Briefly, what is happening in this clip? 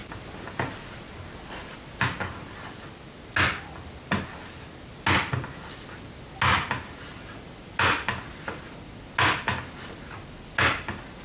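Ground beef meatball mixture slapped from palm to palm to knock the air out, a sharp slap each time.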